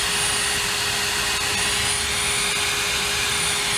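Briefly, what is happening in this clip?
Cordless brushless drill running steadily with its bit turning inside a pintle hitch's shaft sleeve, its whine wavering a little in pitch.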